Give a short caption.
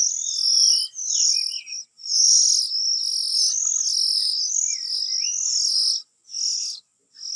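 Oriental magpie-robin calling.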